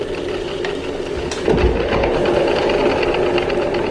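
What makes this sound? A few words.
potter's wheel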